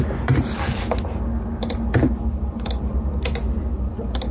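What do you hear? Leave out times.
Typing on a computer keyboard.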